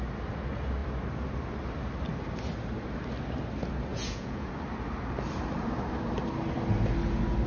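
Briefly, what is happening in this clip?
Edison Motors electric city bus pulling away and passing close by.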